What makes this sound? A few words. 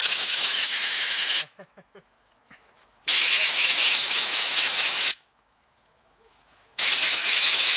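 spray wand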